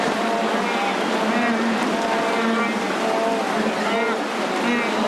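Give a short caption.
A wildebeest herd crossing a river: a steady rush and splashing of churned water, overlaid by many short, overlapping grunting calls from the animals.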